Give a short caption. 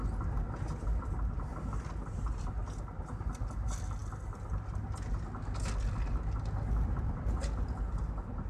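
Steady road and engine noise of a car cruising at highway speed, heard from inside the cabin as a continuous low rumble.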